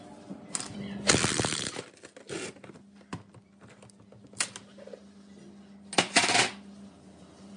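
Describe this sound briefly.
Steel parts of a pneumatic impact wrench being worked apart and handled on a steel diamond-plate bench: scattered clicks, knocks and metallic clinks.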